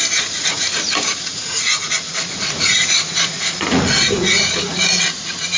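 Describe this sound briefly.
A dosa sizzling on a hot pan, with a metal spatula scraping and clicking against the pan.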